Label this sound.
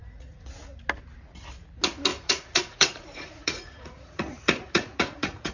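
trowel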